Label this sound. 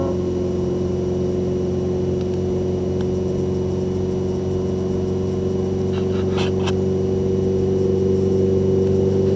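aircraft engine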